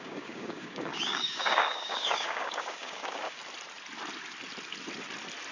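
Water lapping and trickling, with a single high squeal lasting about a second that begins about a second in.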